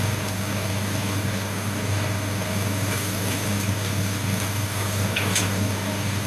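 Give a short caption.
Vegetable skewers grilling over a gas grill with glowing burners: a steady low hum and hiss with faint sizzling, and a few sharp clinks of utensils against the grill grate.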